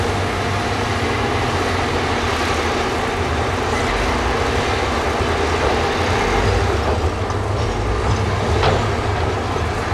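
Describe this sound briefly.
Heavy dump truck engines running steadily as their beds tip up to unload soil, with a bulldozer working alongside.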